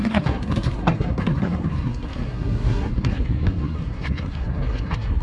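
Wind buffeting the microphone with a steady low rumble, over irregular small splashes and clicks of water slapping against a kayak hull.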